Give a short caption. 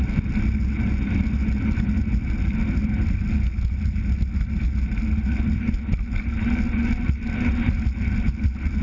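Riding a bicycle along an asphalt street, heard from a camera mounted on the bike: steady wind rumble on the microphone and road vibration through the frame and mount, with small jolts from bumps in the surface.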